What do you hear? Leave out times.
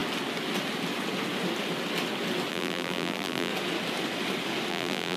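OO gauge model goods train running past, its wagon wheels rolling on the track with a steady noise and a few faint clicks.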